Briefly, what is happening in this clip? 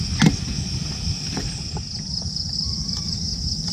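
Insects trilling steadily and high-pitched in a fine pulsing drone, with scattered sharp clicks and knocks now and then.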